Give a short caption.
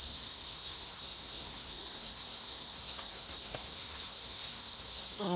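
Steady chorus of insects, a continuous high buzz.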